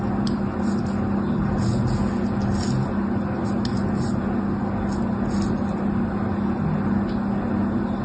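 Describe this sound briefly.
A small blade scraping and cutting into a bar of soap in short, light scratchy strokes, over a steady low hum.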